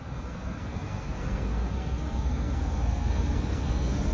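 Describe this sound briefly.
A road vehicle passing close by.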